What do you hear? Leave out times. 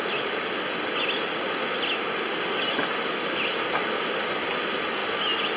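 Honey bees buzzing around an open hive: a steady hum, with faint short high chirps repeating and a few light clicks.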